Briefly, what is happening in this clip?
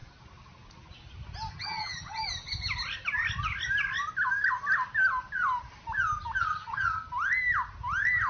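Black-throated laughingthrush singing loud, varied whistled phrases of quick rising and falling notes, in bursts with short pauses between them. One phrase is a run of even repeated notes.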